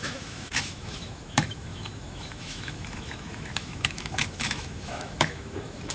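A head of green cabbage being pulled apart by hand: its crisp leaves snap and tear in short sharp cracks, a few scattered early and several bunched together past the middle.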